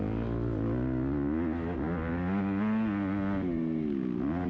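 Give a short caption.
Motocross dirt bike engine, heard close up from the bike, revving hard and falling back over and over as the throttle is worked and gears are shifted.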